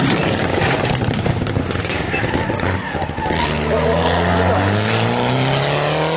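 Mitsubishi Lancer Evolution rally car passing at speed, with crackling and popping over the first three seconds. Its turbocharged four-cylinder engine then revs up in one long rising pull as the car accelerates.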